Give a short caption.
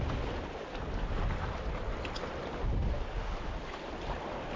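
Sea wind buffeting the microphone over open water washing around a small fishing boat.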